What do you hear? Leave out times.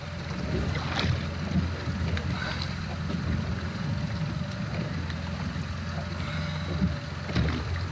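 A boat's outboard engine running steadily at low speed, with wind on the microphone and sea noise.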